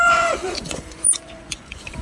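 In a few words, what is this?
rooster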